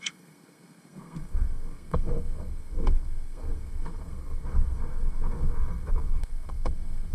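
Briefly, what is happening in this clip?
Handling knocks on a vintage Tonka forklift's metal axle and plastic wheel while the wheel is fitted.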